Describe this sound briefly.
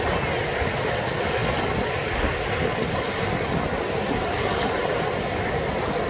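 Small sea waves washing in steady succession onto a sandy beach, with wind buffeting the microphone as a low rumble.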